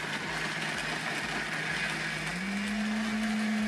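Countertop blender running, blending a blue frozen margarita; its motor pitch steps up about two and a half seconds in and then holds steady.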